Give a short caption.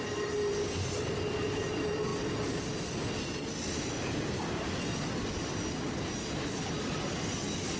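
Double-stack intermodal well cars rolling past, a steady rumble of wheels on rail with high, drawn-out wheel squeal that comes and goes.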